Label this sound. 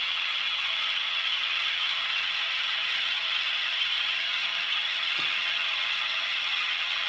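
model locomotive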